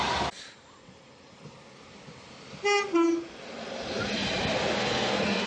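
Loud noise of a passing train that cuts off about half a second in. About two and a half seconds in, a GWR Class 143 'Pacer' diesel unit sounds its two-tone horn, a short high note then a lower one, and its running noise builds as it passes.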